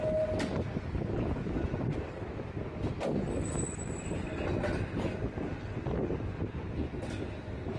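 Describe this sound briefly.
Blackpool Boat tram 227 running on its rails, with knocks and clatter from the track throughout.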